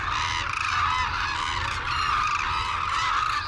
Sho, Izumi, Kagoshima Prefecture, Japan - Crane soundscape ...
Arasaki Crane Centre ... Izumi ... calls and flight calls from white naped cranes and hooded cranes ... cold windy sunny morning ... Telinga Pro DAT 5 to Sony Minidisk ... background noise ... wheezing whistles from young birds ...